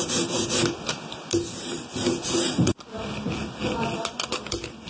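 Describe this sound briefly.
Hand tools working a linocut block.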